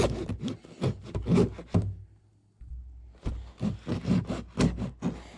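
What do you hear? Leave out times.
A knife blade scraping and sawing through tape wrapped around a box, in quick repeated strokes.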